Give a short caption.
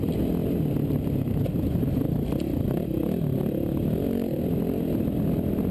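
Honda CRF450R dirt bike's single-cylinder four-stroke engine running hard under load, heard from a helmet-mounted camera, steady and muffled.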